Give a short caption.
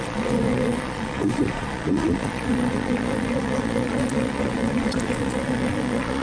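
Small scratching and clicking handling noises as fingers and a cotton swab work on a floppy drive's metal mechanism, a few sharper clicks among them. A steady low hum runs underneath.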